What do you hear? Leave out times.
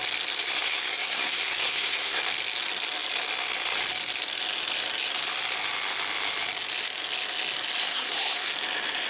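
Angle grinder running with its disc pressed against the metal accessory belt tensioner arm, grinding it down during the tensioner's repair. Its high whine wavers as the load changes, with a few brief dips.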